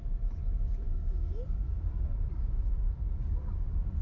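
Low, steady rumble of a car's engine and road noise heard from inside the cabin of a slowly moving taxi.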